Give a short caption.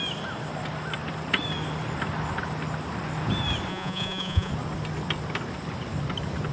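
Donkey trotting on grass while pulling a light two-wheeled cart: faint hoofbeats and small clicks from the cart and harness.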